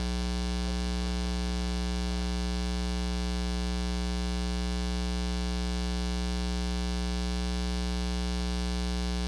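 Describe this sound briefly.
Steady 60 Hz mains hum with a buzz of many overtones, induced into the recording by a ground loop from running the camera off its AC adapter.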